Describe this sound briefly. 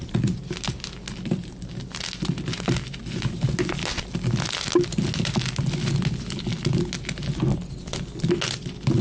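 NEXO gym chalk blocks crushed and crumbled by hand in a heap of chalk powder and broken chunks: a run of sharp snaps and crackles.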